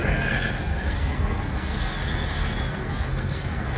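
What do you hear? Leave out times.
Steady low hum of an engine running at idle, under faint outdoor background sound.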